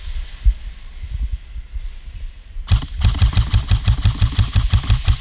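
An airsoft electric rifle firing a fast string of shots, about seven a second, for nearly three seconds starting about two and a half seconds in. Before that there are only a few faint thumps.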